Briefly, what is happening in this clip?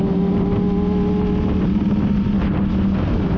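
Motorcycle engine running under way.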